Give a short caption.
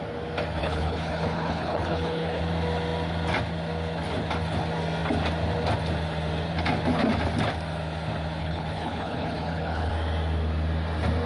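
Bobcat S300 skid steer's diesel engine running steadily under hydraulic load as its grapple saw handles logs, with scattered knocks of logs.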